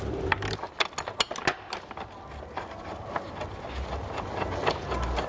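Hand ratchet and socket clicking in short irregular runs as a bolt is backed out of the grille bracket, over a low rumble.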